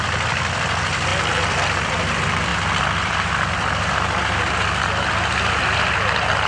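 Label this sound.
light airplane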